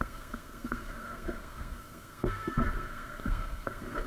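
Footballs being kicked and bouncing on a concrete court: irregular thuds, several a second, the loudest about two and a half seconds in, over a faint steady high tone.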